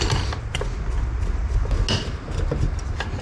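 Small metallic clicks and taps of a screwdriver working parts loose on a Carter two-barrel carburetor, a few scattered ticks with the sharpest about one and a half seconds in.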